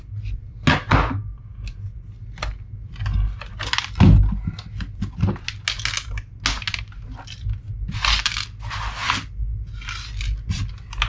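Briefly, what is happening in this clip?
Disassembly of an Epson Action Note 660 CX laptop by hand and small screwdriver: scattered clicks, taps and plastic scrapes, with a few louder knocks.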